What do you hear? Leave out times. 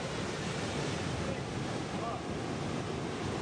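Rough storm surf breaking on a sandy beach: a steady, unbroken wash of waves.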